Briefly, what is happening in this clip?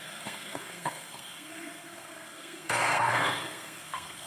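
A wooden spatula taps lightly against a nonstick pan a few times.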